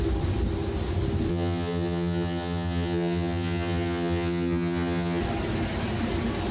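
A tugboat's diesel engines running steadily under way: a deep rumble with a steady hum on top, and a constant hiss of wind and water.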